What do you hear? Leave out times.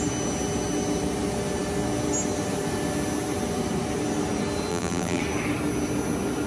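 Holztek Pro-R1V9F CNC router machining a wooden door panel: a steady drone of the spindle and dust-extraction airflow.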